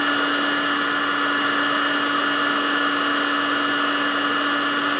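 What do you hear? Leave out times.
Electric heat gun running steadily, blowing hot air onto the fluidyne's copper hot cylinder: a constant motor hum over a rush of air.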